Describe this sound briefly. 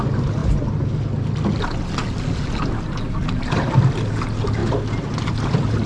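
Boat outboard motor running steadily at slow trolling speed, a low even hum, with water lapping the hull and wind on the microphone.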